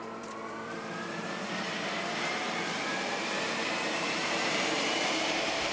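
Gas-turbine engines of the U-95 unlimited hydroplane spooling up: a high whine that rises steadily in pitch over a rushing roar that keeps getting louder.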